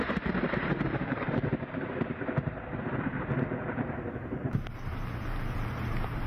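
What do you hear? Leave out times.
Thunder from a thunderstorm: a sudden crack.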